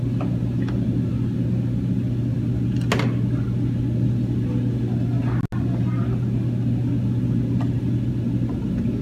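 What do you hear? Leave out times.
A few light clicks and clacks of plastic toy cookware being handled at a play kitchen.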